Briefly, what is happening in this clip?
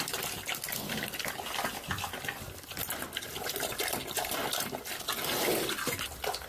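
A pig eating wet grain-and-scraps slop from a trough: a continuous, irregular run of wet smacking, slurping and chewing as its snout works through the mash.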